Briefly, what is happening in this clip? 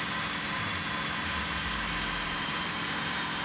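Kubota MU5501 tractor's four-cylinder diesel engine running as the tractor moves.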